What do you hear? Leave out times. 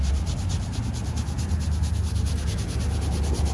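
Soft-bristled detail brush scrubbing a soapy fabric hood liner: steady, rapid rubbing strokes.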